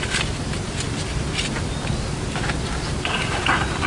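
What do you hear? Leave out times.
Scattered small clicks and rustles of hands unwinding nylon fishing line from a wound coil.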